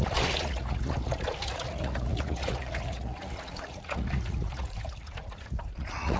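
Wind buffeting the microphone in a heavy low rumble, with light splashes and drips of water as a wet crab pot rope is hauled in hand over hand.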